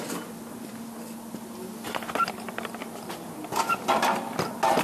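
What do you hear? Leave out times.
Scattered knocks and clicks as a two-stage snowblower is set back down from its service position onto its wheels and handled.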